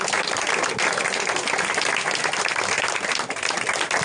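A crowd of guests applauding, many hands clapping steadily together after a toast.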